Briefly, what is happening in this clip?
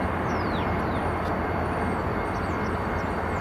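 V/Line A class diesel locomotive approaching.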